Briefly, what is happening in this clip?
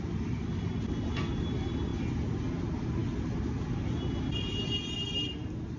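Steady low rumble of road traffic and street noise.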